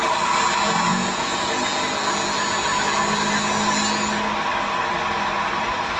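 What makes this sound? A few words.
tattoo machine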